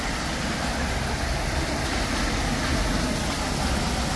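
Water rushing out of a canal lock chamber as it is emptied to the lower level, a steady low rumble.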